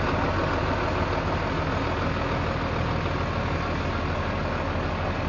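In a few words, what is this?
tractor engine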